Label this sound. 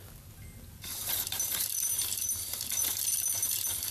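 cat feeder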